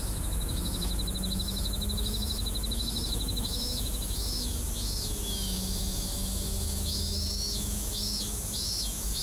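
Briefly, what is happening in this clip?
Insect and bird ambience.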